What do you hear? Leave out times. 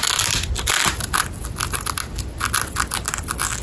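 A Senegal parrot biting and crunching a prawn cracker with its beak.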